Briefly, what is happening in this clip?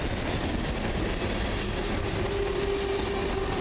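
Freight train of ballast hopper cars rolling past close by: a steady rumble and rattle of steel wheels on rail, with a faint squeal from the wheels now and then.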